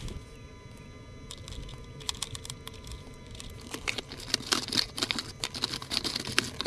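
Small clicks, taps and crackles of a circuit board and plastic casing parts being handled on a wooden bench while a capacitor is desoldered from the board with a soldering iron. The clicking is sparse at first and comes thick and fast in the second half.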